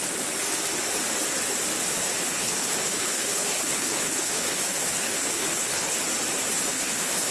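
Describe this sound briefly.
Steady rushing water noise.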